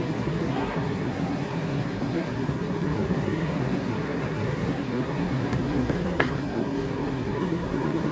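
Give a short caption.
Steady low background rumble, with a few brief high vocal sounds from young children at the table.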